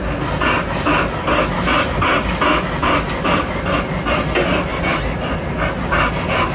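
American bully dam panting fast and evenly, about four breaths a second, in labour with more puppies still to come.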